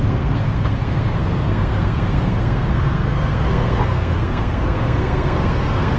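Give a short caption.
City street traffic heard from a riding motor scooter: a steady mix of motorbike and car engines with road noise.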